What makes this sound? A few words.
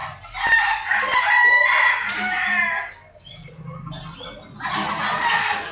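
animal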